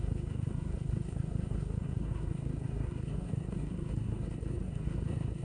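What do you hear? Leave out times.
Engine of a moving road vehicle, heard from on board, running at a steady low drone while cruising.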